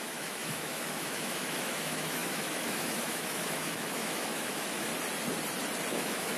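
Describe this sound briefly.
Steady rushing noise of running water, even and unbroken throughout.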